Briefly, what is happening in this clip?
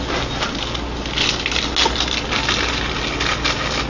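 Rustling and scattered light clicks of small metal rhinestone rim-set parts being handled.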